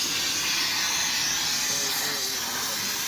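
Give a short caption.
Steady, loud hiss of gas under pressure.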